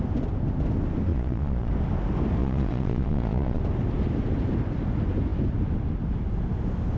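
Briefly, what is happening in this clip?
Car driving with steady road and engine rumble and wind buffeting the microphone.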